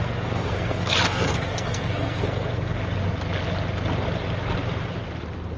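Outboard motor on a duck boat running steadily under way, a constant low hum, with water and wind noise around it and a brief hiss about a second in.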